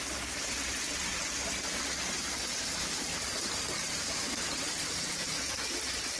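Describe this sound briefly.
Water splashing and trickling steadily as several small waterfalls pour off the ledges of an artificial rockery (hòn non bộ) into its pool.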